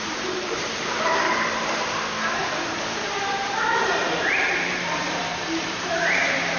Český Krumlov, Tschechische Republik - Schwimmhalle
Český Krumlov, Tschechische Republik, Schwimmhalle
12 August 2012, 19:45